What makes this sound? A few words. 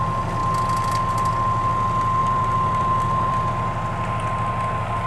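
washing machine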